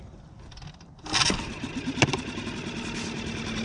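4 hp Suzuki outboard motor pushing a canoe along at speed. It is subdued for the first second, then a loud rush comes in about a second in and a sharp click a second later, after which the motor drones steadily.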